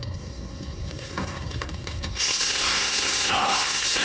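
Eggplant slices frying in hot oil in a nonstick frying pan. A few light clicks of metal tongs come first, then about two and a half seconds in a loud sizzle starts suddenly and keeps on.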